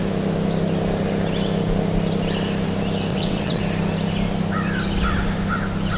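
Outdoor ambience of songbirds calling from the woods: scattered chirps, a quick cluster of high notes about halfway through and a run of four or five short chirps near the end, over a steady low hum.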